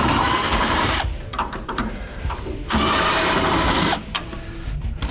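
Cordless drill with a long screwdriver bit running in two bursts of about a second each, some three seconds apart, turning screws out of a steel electrical panel.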